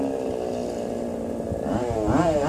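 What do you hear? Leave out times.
HPI Baja 5B 1/5-scale RC buggy's small two-stroke gas engine, breathing through an exhaust made from a Budweiser beer bottle, being driven hard in laps: its throaty note climbs and falls with the throttle.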